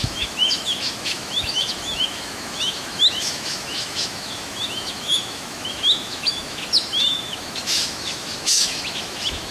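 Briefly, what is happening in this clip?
Several forest birds calling together: a dense, continuous stream of short, high chirps and sharp ticks over a steady faint hiss.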